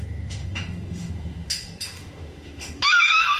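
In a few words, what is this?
dog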